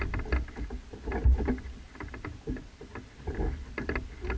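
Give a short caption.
Sailing kayak heard from a camera mounted at the top of its mast: a steady low rumble with irregular sharp knocks and clicks from the mast, sail and rigging as the boat moves.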